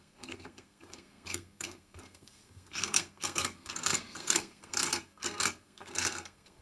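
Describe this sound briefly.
Repeated hand rubbing and scraping strokes on metal, like filing or sanding. They are softer in the first part.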